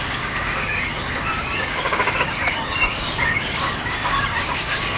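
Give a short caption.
Birdsong chorus: several small birds singing and chirping at once, with many short, overlapping whistled notes.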